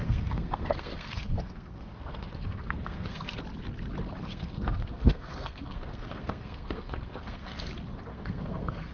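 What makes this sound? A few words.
kayak paddle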